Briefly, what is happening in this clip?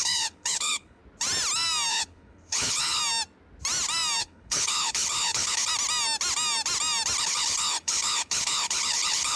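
Rubber squeeze toys squeaking over and over.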